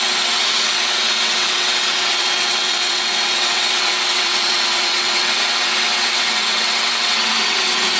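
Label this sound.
belt sharpener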